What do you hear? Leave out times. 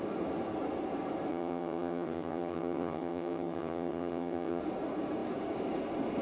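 Interior of a Class 158 diesel multiple unit drawing into a station: a steady engine and running drone.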